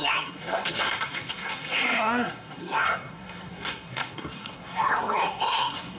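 A toddler's voice making several short, high-pitched wordless sounds and babble while she plays with her toys, with a few light clicks in between.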